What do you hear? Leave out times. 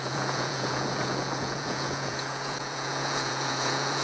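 Outboard motor of a small open boat running steadily at cruising speed, a constant low hum under wind buffeting the microphone and water rushing past the hull.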